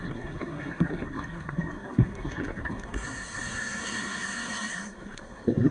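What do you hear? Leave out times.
Scuba diver's regulator breathing heard underwater through a camera's waterproof housing.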